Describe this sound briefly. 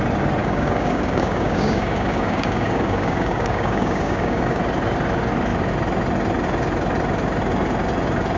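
Truck engine running steadily to drive the hydraulics of a truck-mounted 14-metre folding aerial work platform as the boom moves.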